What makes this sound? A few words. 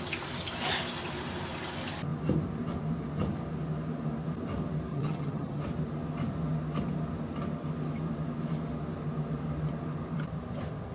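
knife chopping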